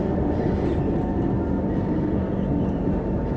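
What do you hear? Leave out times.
Singapore MRT train heard from inside the carriage while running: a steady rumble from the wheels on the track with a constant hum and faint tones that dip slightly in pitch.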